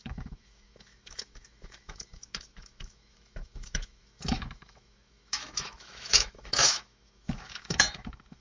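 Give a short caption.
Hands pressing raw ground meat into a thin disposable aluminium foil loaf pan: irregular crinkles and taps of the foil, coming in scattered clusters with quiet gaps between.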